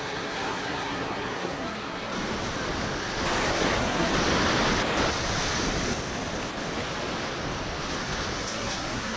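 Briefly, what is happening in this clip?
Whitewater rapids rushing loudly and steadily, with wind buffeting the microphone. The level jumps up and down abruptly a few times.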